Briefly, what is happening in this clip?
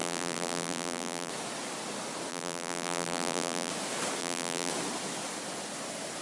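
Surf washing onto a beach.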